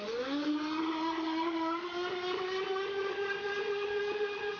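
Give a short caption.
Small motor of a 1/16-scale radio-controlled tunnel-hull powerboat whining as the boat runs on the water. The pitch drops and climbs several times with the throttle.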